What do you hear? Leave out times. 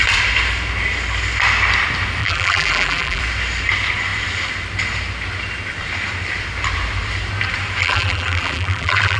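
Ice hockey play on an indoor rink.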